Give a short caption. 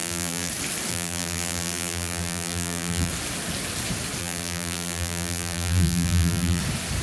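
Heavy hurricane rain pouring steadily, with gusts of wind buffeting the microphone in low rumbles now and then.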